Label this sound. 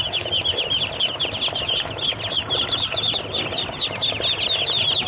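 duckling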